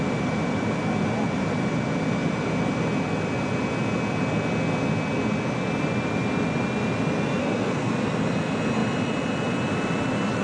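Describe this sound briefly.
Cabin noise inside an MD-80 (Super 80) airliner on approach: a steady roar of airflow and the rear-mounted Pratt & Whitney JT8D turbofans.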